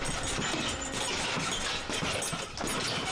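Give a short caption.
Boxing gloves punching a heavy bag.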